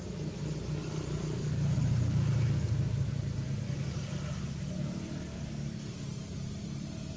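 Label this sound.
vehicle engine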